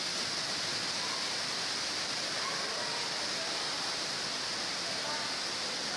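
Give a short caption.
Steady rushing of water, even and unbroken, with faint indistinct voices of people around.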